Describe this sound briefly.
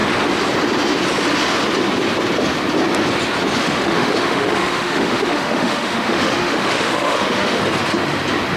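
Freight train of covered hopper cars rolling slowly past, wheels clicking over rail joints in an uneven stream.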